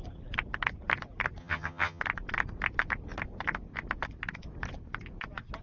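A referee's whistle held as one steady tone, ending about half a second in. Then irregular, quick clapping from several people runs on over a low steady rumble of wind on the microphone.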